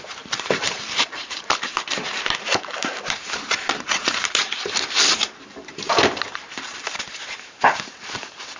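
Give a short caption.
Nylon dog toy being squeezed and handled: fabric rustling and crinkling under the hands.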